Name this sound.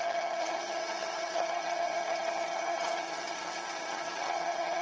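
angle grinder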